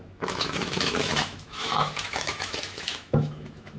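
A tarot deck being shuffled by hand: a dense run of rustling, flicking card sounds lasting about three seconds, with sniffing from the reader's allergies.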